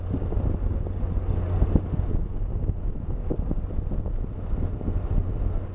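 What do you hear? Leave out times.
A ferry's engine idling at the dock with a steady low rumble.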